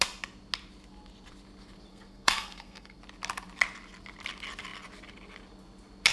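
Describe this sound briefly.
Thin, crisp-fried potato crepes snapped and crumbled by hand into brittle shards: a dozen or so sharp crackling breaks, coming irregularly, some in quick clusters.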